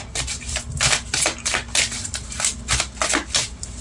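A deck of oracle cards shuffled by hand, the cards sliding and slapping against one another in a run of soft, irregular clicks, several a second.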